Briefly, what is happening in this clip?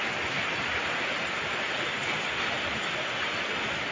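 Heavy rain pouring down, a dense, steady hiss.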